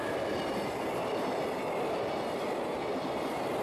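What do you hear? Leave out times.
A JR Freight EF210 electric locomotive and its long container freight train passing close at speed, a loud steady rush of wheels on rail with clickety-clack over the rail joints.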